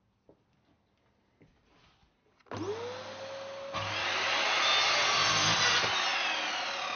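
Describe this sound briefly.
A sliding mitre saw cutting scrap wood, with a vacuum hooked to its dust port.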